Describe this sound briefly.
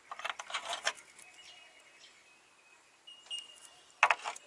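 Gloved hands handling a small resin cup and paper during a fiberglass layup.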